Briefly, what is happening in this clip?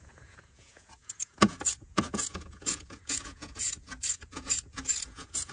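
Ratchet wrench clicking as it turns an exhaust manifold stud in the cylinder head.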